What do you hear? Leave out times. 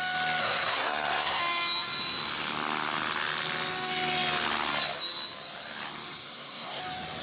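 Radio-controlled 3D helicopter flying aerobatics: a steady high whine from its drive under the rush of the rotor blades, which swells and whooshes and glides up and down in pitch as the model flips and passes overhead.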